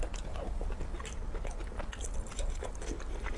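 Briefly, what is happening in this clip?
Close-miked chewing and biting of spicy noodles and rice, a steady stream of small wet mouth clicks.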